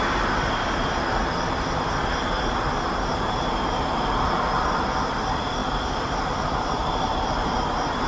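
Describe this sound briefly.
Road traffic noise.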